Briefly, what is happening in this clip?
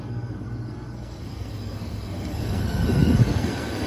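1990 Emerson Quiet Kool window air conditioner with a Matsushita rotary compressor, running, heard close up at the back of the unit: a steady low hum and drone.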